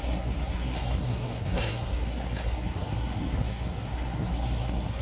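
Steady low rumble of a large store's background noise, with a couple of faint clicks near the middle as bottles on the shelf are handled.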